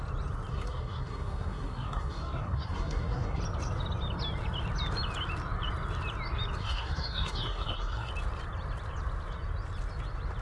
near airport Köln Bonn, Nordschneise, runway - aircraft descending
northern runway, at the edge of Köln-Bonn airport, which is embedded into a beautiful heathland and forest area, with rich biodiverity. The area is in parts a result of the degradation by military training after WW2.
Military exercises with tanks and other vehicles led on the one hand to the fact that the expansion of the forest and bush area was counteracted, a quite useful measure in the nature conservation sense. On the other hand, the loss of valuable biotopes was often associated with this. The practice operation caused ecological damage and resulted in drainage and filling of wetlands. Large areas were used for the barracks. But the military restricted area also meant that nature could develop undisturbed in large parts of the heath. It was also not possible to build residential or commercial buildings on the heath areas.
(Sony PCM D50, DPA4060)